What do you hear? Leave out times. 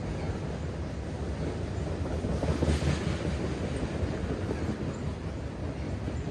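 A BNSF freight train's cars rolling past on the rails: a steady, loud rumble that swells and eases a few times.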